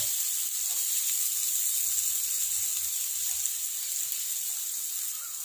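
Mashed raw-banana stir-fry (vazhakkai podimas) sizzling in oil in a kadai as it is stirred with a slotted spatula: a steady hiss that eases a little near the end.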